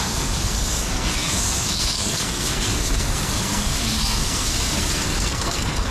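Outdoor ambience: a steady low rumble and hiss, with a few short high bird chirps scattered through it.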